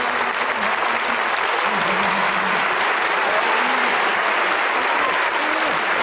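Studio audience applauding steadily, with a few voices calling out through the clapping.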